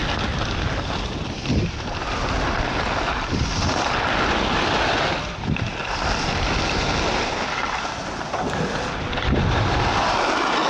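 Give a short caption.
Wind buffeting the microphone while skiing downhill, with the hiss of skis sliding over snow, rising and falling in waves.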